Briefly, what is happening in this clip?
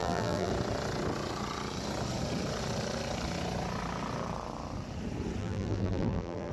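Industrial hot-water pressure washer running, its rotary surface cleaner jetting hot water onto paving slabs with a loud, steady mechanical drone.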